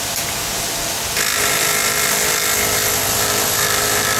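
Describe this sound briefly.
Two light clicks.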